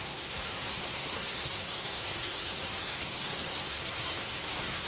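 A boat's engine running steadily under way, a constant low hum under an even hiss of wind and water.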